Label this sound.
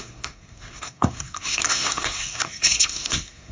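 paper tearing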